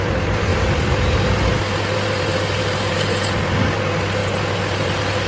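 Lathe running with a steady hum while its cutting tool turns a 5° taper on a stainless steel pipe nozzle.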